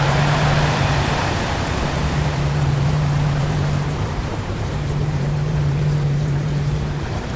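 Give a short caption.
Ocean surf washing in and out.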